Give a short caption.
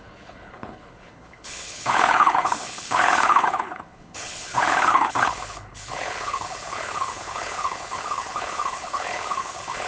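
Airless paint sprayer spraying deck paint in repeated trigger pulls: a hissing spray that cuts off and starts again many times.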